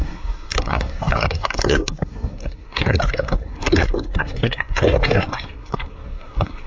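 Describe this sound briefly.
Water sloshing and slapping against a camera held at the surface, with gurgling as it dips in and out of the water in irregular splashes.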